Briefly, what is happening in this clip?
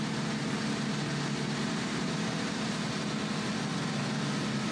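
Light aircraft's engine and propeller droning steadily in cruise flight at about 2,400–2,600 rpm, heard inside the cockpit with a constant rush of air noise.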